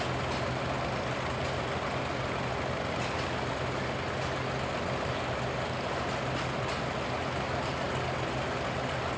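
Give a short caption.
Vintage Oliver and Farmall farm tractor engines idling, a steady low hum that holds one speed without revving.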